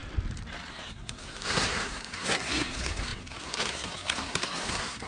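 Plastic grocery bags crinkling and rustling as they are handled and rummaged through, in a run of irregular rustles.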